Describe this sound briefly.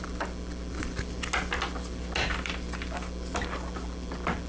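A tarot card deck being handled and shuffled: a scattering of short, sharp card taps and clicks.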